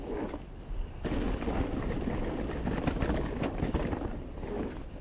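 Mountain bike ridden hard along a dirt jump line: a steady low rumble of wind and tyres on dirt, with the bike clattering and rattling over the ground throughout.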